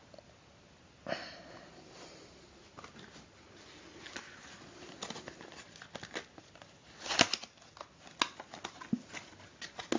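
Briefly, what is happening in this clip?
Small cardboard box of a twisty puzzle being opened by hand and the puzzle taken out.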